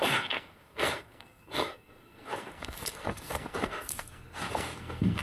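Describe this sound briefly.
A man's faint, heavy breathing.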